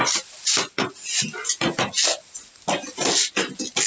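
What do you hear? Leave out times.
A quick, irregular run of clicks, knocks and rustles from small objects being handled on a table.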